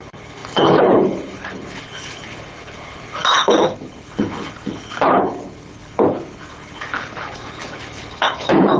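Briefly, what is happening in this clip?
Glass bottles knocked by a hedgehog, clinking and knocking against the tiled floor in a series of separate knocks with short ringing tails; one bottle topples over.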